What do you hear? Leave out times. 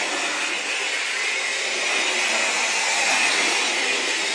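A model steam locomotive running on its track: the steady whir of its small electric motor and gearing with the rattle of its wheels on the rails.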